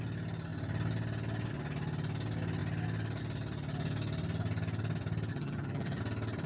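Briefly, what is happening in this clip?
A motorized outrigger boat's engine runs steadily, with a wavering low hum, over a constant rush of wind and choppy water.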